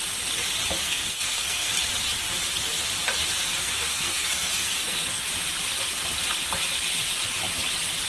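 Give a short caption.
Diced raw chicken sizzling in oil and garlic-ginger paste in a frying pan, with a steady hiss, while a wooden spatula stirs it. A few light taps of the spatula on the pan are heard.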